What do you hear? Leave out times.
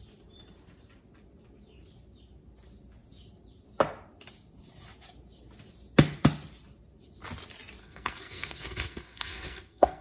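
A canister of Comet cleansing powder with bleach being handled and shaken over a porcelain sink.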